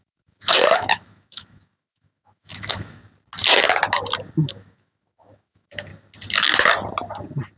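Plastic packing tape crackling as it is pulled and wrapped by hand, in four bursts of about a second each with short pauses between.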